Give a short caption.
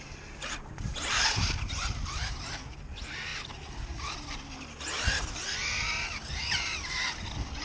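2WD Traxxas Stampede RC truck's brushless motor whining, rising and falling in pitch with the throttle, over many short tyre squeals and scrapes on concrete as it is driven hard.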